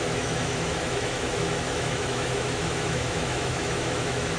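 ATR 72-500's Pratt & Whitney PW127 turboprop engines running, heard inside the cockpit as a steady hiss over an even low drone.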